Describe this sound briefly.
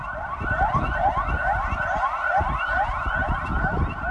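Several sirens sounding at once, each a short rising whoop repeated rapidly, the whoops overlapping, over a low rumbling noise.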